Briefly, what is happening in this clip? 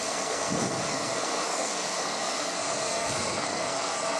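Airbus A320-232's IAE V2500 turbofan engines at take-off thrust: a steady jet roar.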